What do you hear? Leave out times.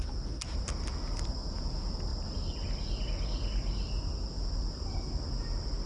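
A steady high-pitched insect chorus, over a constant low rumble, with short chirps now and then and a few sharp clicks.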